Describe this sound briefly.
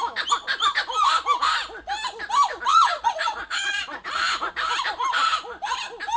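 A pair of titi monkeys (Callicebus) calling together in a loud duet: fast, overlapping, repeated notes that rise and fall in pitch.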